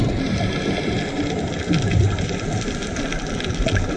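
Underwater ambience recorded from a camera submerged over a coral reef: a muffled low water rumble with sparse, sharp clicks scattered through it.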